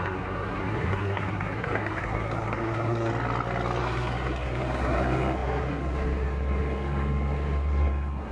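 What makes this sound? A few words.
truck engine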